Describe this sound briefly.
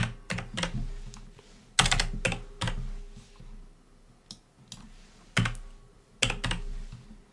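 Typing on a computer keyboard: scattered keystrokes in short runs with pauses between, as numbers are entered into fields.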